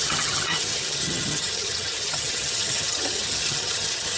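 Chopped tomatoes, onions and garlic sizzling in oil in a non-stick frying pan as they are stirred with a spatula. A brief clatter about half a second in and a low thump just over a second in.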